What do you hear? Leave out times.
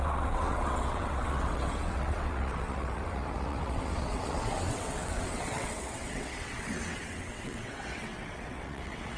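City street traffic passing on a busy avenue.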